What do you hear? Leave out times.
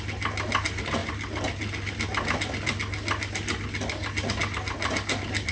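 Spinning wheel running steadily while plying yarn: a continuous low hum with fast, even ticking from the moving parts.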